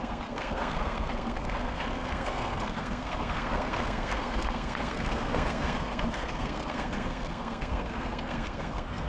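Mountain bike rolling over a loose gravel forest track: tyres crunching on the stones with constant small ticks and rattles, under a steady rush of wind on the microphone.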